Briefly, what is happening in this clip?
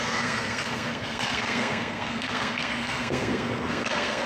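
Ice hockey play heard from rink-side.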